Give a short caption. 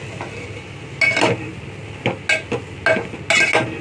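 Metal spatula stirring thick semolina halwa in a steel pot, with repeated irregular clinks and scrapes against the pot's sides and bottom. A soft steady sizzle of frying in ghee runs underneath.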